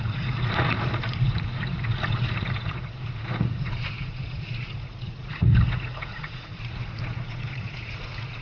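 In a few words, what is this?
kayak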